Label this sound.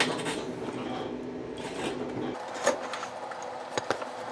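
brake cable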